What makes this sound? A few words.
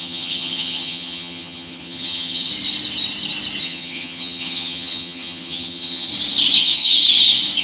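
birds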